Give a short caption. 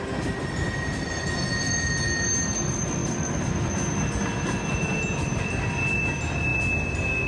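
Freight train rolling past, its empty centerbeam flatcars making a steady rumble with clicking wheels. Several drawn-out high-pitched wheel squeals come and go.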